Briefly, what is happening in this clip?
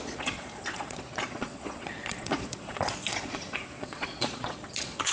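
Crisp papad being bitten and crunched close to the microphone, with chewing in between.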